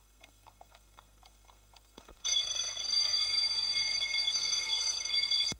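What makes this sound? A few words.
alarm clock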